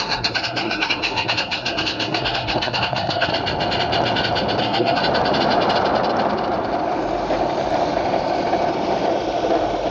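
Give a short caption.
16mm-scale live-steam garden-railway locomotive running with a train of vans: steady steam hiss with its exhaust beating.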